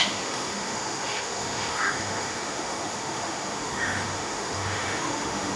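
Steady high-pitched insect drone, crickets or similar, with a few short bird calls over it: the loudest just after the start, then others about one and a half and three and a half seconds in.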